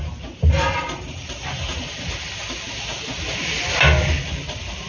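Thin-sliced top round sizzling on a hot Blackstone flat-top griddle while it is scraped and scooped together, with a sharp clack of metal on the griddle about four seconds in.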